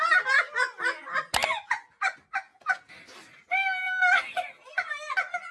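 A person laughing in high-pitched, quick broken peals, with one longer held squeal a little after three and a half seconds in.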